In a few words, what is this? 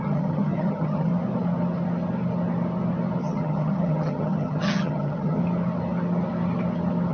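machine hum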